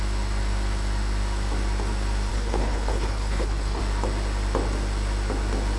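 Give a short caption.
Steady electrical mains hum, with faint short scratches and taps of writing on a greenboard at intervals.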